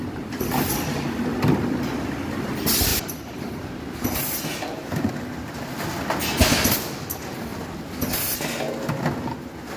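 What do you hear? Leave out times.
Plastic bottle-making machine running.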